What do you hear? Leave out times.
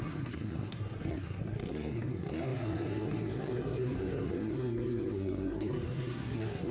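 Small four-stroke 110cc pit bike engine ridden hard, its revs rising and falling with the throttle through the gears.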